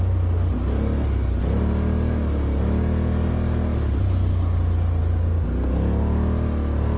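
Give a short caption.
Off-road vehicle engine running under throttle, its pitch climbing and dropping again and again as it revs up and eases off, over a steady low drone.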